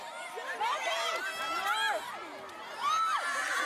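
Crowd of spectators and children shouting and cheering at a youth football match, many high voices overlapping, with a louder burst of cheering about three seconds in.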